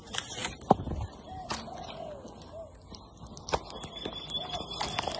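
Birds calling in short rising-and-falling notes, repeated every second or so. Over them come knocks and rubbing from the phone being handled right at its microphone, with a loud knock about a second in. A thin high steady tone starts about two-thirds of the way through.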